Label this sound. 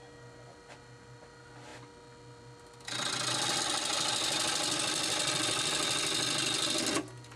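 wood lathe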